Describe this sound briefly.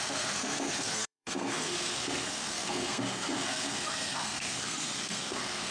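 Boondi deep-frying in hot oil in a kadai: a steady sizzling hiss, with light clicks and scrapes of metal utensils stirring in the pan.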